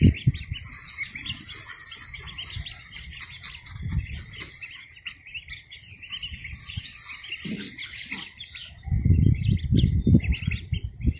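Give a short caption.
Mallard ducklings peeping continuously while they feed, with irregular low rumbles now and then.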